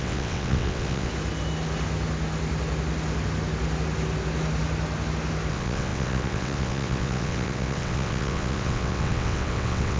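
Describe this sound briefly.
Steady background rumble with a constant low hum.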